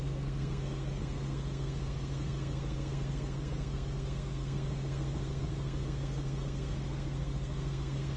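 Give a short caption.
Helicopter in flight: a loud, steady drone of engine and rotors with a strong low hum that does not change.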